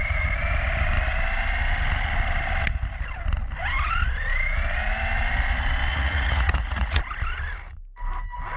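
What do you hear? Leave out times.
Electric RC car's motor whining, its pitch sweeping up again and again as it accelerates, over a heavy wind rumble on the car-mounted camera.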